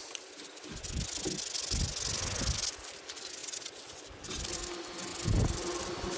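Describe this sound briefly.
Rustling and handling noise as hands turn a small wooden catapult frame against a padded nylon jacket.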